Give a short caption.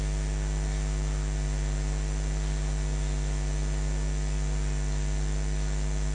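Steady electrical mains hum, a constant low buzz with its overtones and no voice over it.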